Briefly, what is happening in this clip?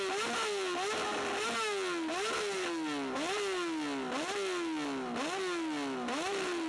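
Yamaha R6 inline-four sport bike on an aftermarket exhaust, revved over and over while stationary.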